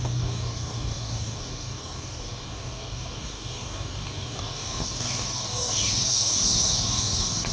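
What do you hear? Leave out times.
Chorus of Brood XIX periodical cicadas.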